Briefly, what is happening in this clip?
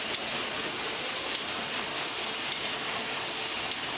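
Triple-expansion steam engine of the steamship Shieldhall running steadily: a dense, even mechanical clatter with steam hiss.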